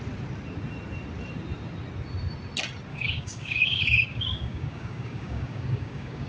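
Street traffic rumbling steadily. About two and a half seconds in comes a single sharp clack, then a few lighter clicks and a short burst of bird chirping.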